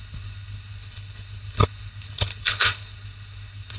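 A few light rustles, then a quick cluster of sharp clicks a little past halfway, the two loudest close together, from a small object being handled.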